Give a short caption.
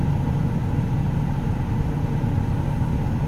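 Steady low rumble inside a car's cabin, the car's engine running while the car sits nearly still in traffic.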